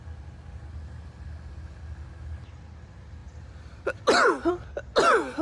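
A woman sneezing twice, about a second apart, near the end; each is a sudden loud burst whose pitch slides down. Before the sneezes there is only a faint low background rumble.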